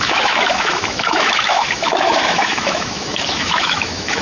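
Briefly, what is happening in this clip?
Hands splashing and sloshing in shallow, muddy water, in irregular bursts with quieter gaps between.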